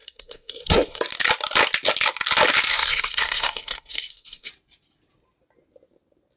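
Foil wrapper of a Pokémon TCG booster pack crinkling and tearing as it is opened. A sharp click comes at the start and another about half a second in, then dense crinkling for about four seconds before it stops.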